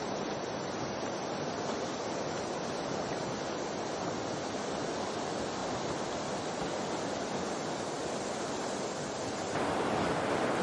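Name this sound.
rapid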